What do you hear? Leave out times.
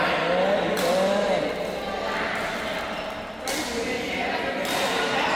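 Badminton rally in a large echoing hall: several sharp racket hits on the shuttlecock.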